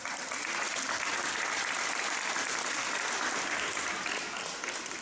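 Audience applauding, swelling over the first couple of seconds and tapering off toward the end.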